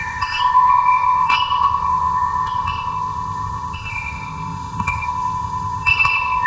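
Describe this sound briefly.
Large metal-tube wind chimes sounding now and then: clear separate notes that ring on and overlap one another.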